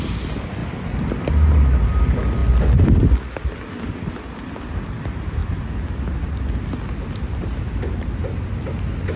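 Sleet, a mix of rain and wet snow, falling in a steady patter. About a second in, a low rumble lasts a couple of seconds and is the loudest sound.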